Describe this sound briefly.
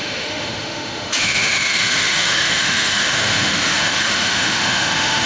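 Pneumatic cylinders of an automatic foundry moulding line cycling: sharp metal clanks and knocks, and compressed air venting with a hiss.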